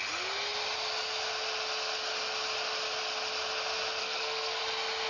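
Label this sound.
angle grinder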